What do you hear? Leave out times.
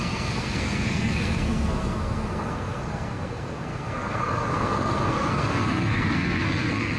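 Road traffic.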